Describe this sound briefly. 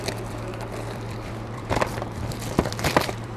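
Workshop handling noises: a few light knocks and clicks of parts and tools being moved, with a soft rustle, over a steady low hum.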